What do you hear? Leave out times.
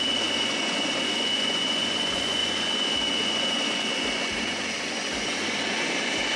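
Electric food processor motor running steadily with a high whine, its blade grinding a raw chicken-mince kofta mixture to a paste.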